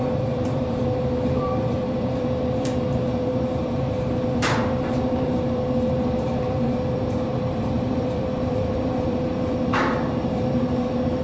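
Inside a Kone EcoDisc traction elevator car riding up one floor: a steady hum with a constant mid-pitched tone, and two short sharp clicks about five seconds apart.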